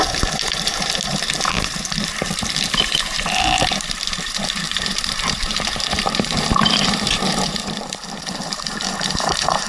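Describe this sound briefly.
Underwater sound on a coral reef, heard through an underwater camera: a steady wash of water noise with many scattered sharp clicks and crackles.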